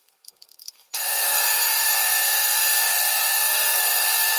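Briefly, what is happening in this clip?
Metal lathe running, its gear train giving a steady whine.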